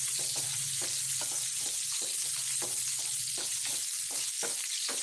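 Chopped capsicum, garlic and green chillies sizzling in hot oil in a non-stick frying pan, with the oil crackling in short pops about three or four times a second over a steady low hum.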